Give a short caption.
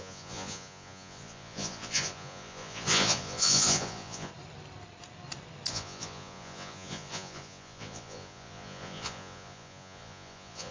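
Hands handling wires and a small plastic plug on a tabletop: scattered clicks and rustles.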